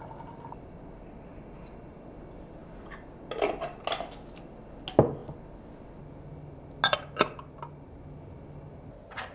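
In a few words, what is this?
tableware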